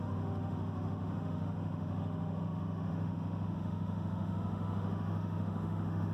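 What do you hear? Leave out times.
1980 Chevrolet Cheyenne's original 454 big-block V8 idling steadily, just after a frigid cold start in which it caught after two pumps of the gas pedal.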